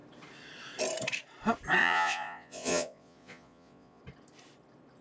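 A man clearing his throat: a short run of rough, noisy bursts over about two seconds, then quiet bench sounds.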